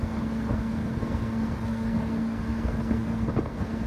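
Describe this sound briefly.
V4 outboard motor running steadily at speed under load, its engine note over the rush of the wake and wind on the microphone.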